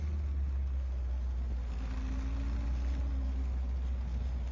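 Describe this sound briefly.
Willys Jeep's four-cylinder engine running as the Jeep drives an off-road dirt track, heard from on board.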